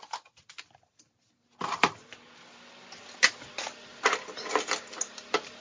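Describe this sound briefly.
Small hand tools and hard plastic boxes clicking and clattering as they are picked up and moved off a workbench, with scattered sharp knocks.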